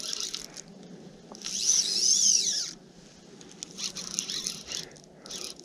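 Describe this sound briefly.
Close rustling and short scraping strokes as fly line and rod are handled right at the mic.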